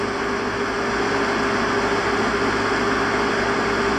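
Steady hiss with a faint, unchanging hum underneath: the background room tone of a phone microphone, with no speech.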